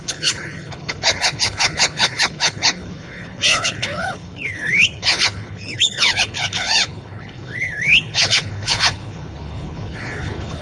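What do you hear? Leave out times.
Indian ringneck parakeets calling.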